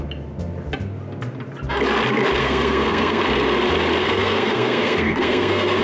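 Countertop food processor, its lid clicked into place with a few knocks, then switching on about one and a half seconds in and running steadily, chopping kale and edamame into mashed avocado.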